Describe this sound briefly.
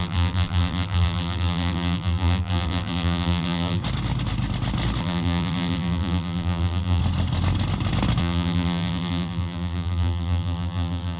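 A Ram pickup's Cummins turbo-diesel cold-starting.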